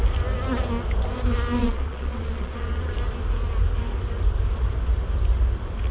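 Honeybees buzzing around an open hive, with a few bees passing close by about a second in, their buzz wavering in pitch. A steady low rumble sits underneath.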